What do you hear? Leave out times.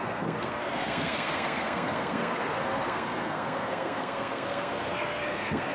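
Steady city street traffic noise of road vehicles running past.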